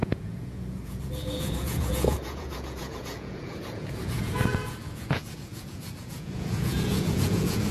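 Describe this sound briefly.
A knife blade scraping and stirring grated coconut against a stainless-steel bowl, a repeated rubbing, over a steady low rumble.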